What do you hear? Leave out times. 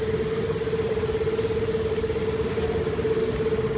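A steady machine-like hum held at one pitch over a low rumble.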